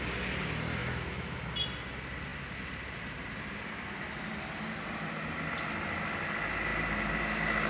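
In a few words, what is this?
truck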